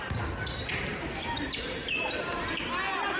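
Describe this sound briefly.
Basketball being dribbled on a hardwood gym floor, a run of sharp bounces, under the echoing chatter and shouts of a crowd in a gymnasium.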